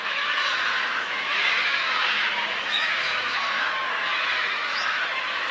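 Steady outdoor ambience: a continuous hiss of background noise with a few brief, faint bird chirps, one about halfway through.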